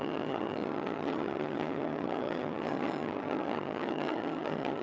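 New York City Subway R160 car running at speed, heard from inside the car: a steady loud rumble of wheels on rail with irregular clicks over the track and a faint high squeal now and then.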